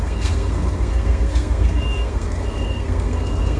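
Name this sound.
reversing alarm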